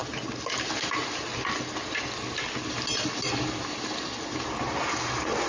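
Onion paste frying in hot oil in a metal pan with a steady sizzle, while a spoon stirs it, clinking and scraping against the pan about seven times.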